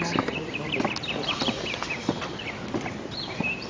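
Small birds chirping repeatedly in short, quick high notes over a low murmur of people's voices.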